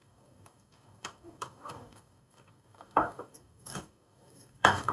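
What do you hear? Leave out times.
Metal spoon clinking and scraping against a glass bowl as shredded cabbage is stirred into a creamy dressing: a string of short, irregular clinks.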